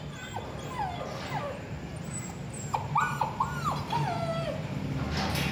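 Dogs whining over and over in short, high whimpers that mostly fall in pitch, with a quick run of rising-and-falling whines a little past halfway, as they wait to be fed.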